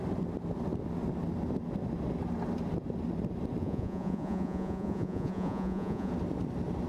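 1955 Nash Metropolitan's small Austin four-cylinder engine running steadily at about 45 mph on the road, with tyre and road noise and wind buffeting the microphone.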